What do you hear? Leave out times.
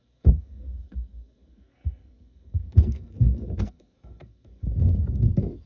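Irregular plastic clicks, knocks and rubbing of Lego pieces being handled as a trailer is unhitched, with heavier bumps close to the microphone.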